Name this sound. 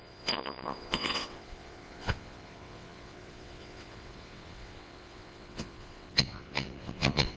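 hammer and chisel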